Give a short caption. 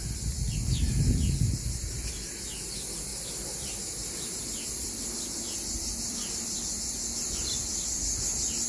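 A steady, high-pitched chorus of insects chirring outdoors.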